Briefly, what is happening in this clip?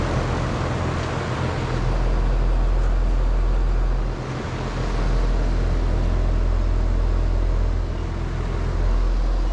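Lennox Merit heat pump outdoor unit coming out of defrost.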